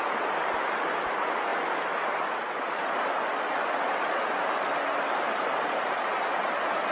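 Steady rush of the Beaverkill stream's flowing water.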